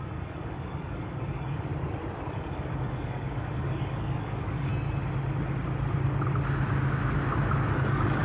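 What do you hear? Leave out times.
Pakistan Railways GEU-20 diesel-electric locomotive passing at speed with an express passenger train. Its engine rumble builds as it approaches.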